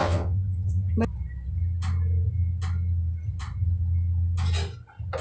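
Regular mechanical ticking, about one tick a second, over a low steady hum.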